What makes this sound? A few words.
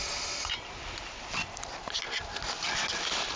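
propane hiss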